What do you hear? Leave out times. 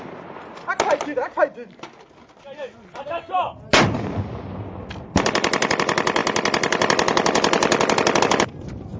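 Automatic weapons fire at close range.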